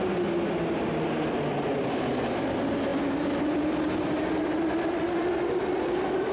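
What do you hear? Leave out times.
Metro train noise filling the station.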